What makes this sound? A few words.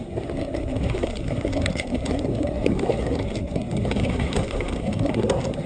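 mountain bike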